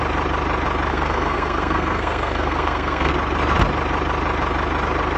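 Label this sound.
tractor engine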